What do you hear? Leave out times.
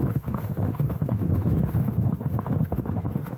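Hoofbeats of a ridden horse on a dirt trail, a steady run of low thuds.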